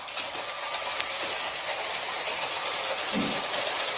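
Bluebrixx ET 423 clip-brick model train running on plastic track, its plastic wheels without ball bearings clattering steadily over the rails and getting louder as it comes closer.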